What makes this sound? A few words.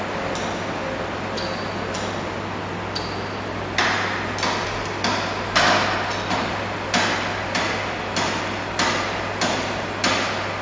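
kinetic sculpture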